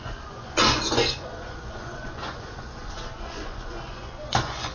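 Metal spoon clinking against a metal camping mug of soup while stirring: a loud clatter about a second in and a shorter clink near the end.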